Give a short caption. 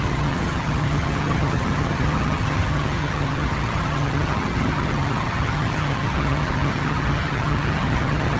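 Distant jet noise from an Airbus A320-216's twin CFM56-5B turbofans as the airliner passes high overhead after departure: a steady, even rumble with a broad hiss and no clear rise or fall.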